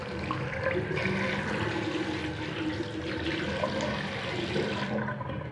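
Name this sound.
water tap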